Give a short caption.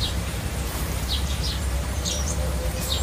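Small birds chirping.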